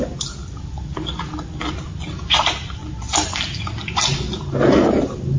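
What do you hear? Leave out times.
Crunchy snack chips being bitten and chewed, a string of irregular crisp crunches with quieter chewing between them.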